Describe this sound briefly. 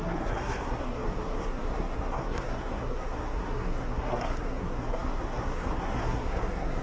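Steady low rumble and faint hum of a large lake freighter passing close by, with wind on the microphone.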